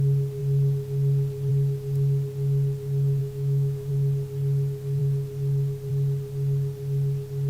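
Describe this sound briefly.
A 27.5 cm Lingam singing bowl ringing and slowly dying away.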